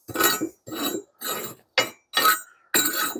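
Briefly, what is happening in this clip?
Long-handled metal coal shovel scraping across the stainless steel firebox floor of a Primal Grill PG-LF40 charcoal grill and pushing lit charcoal to the edges, with lumps clinking against the steel.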